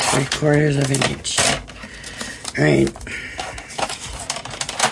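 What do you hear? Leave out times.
Orange cardstock being handled and slid across a scoring board.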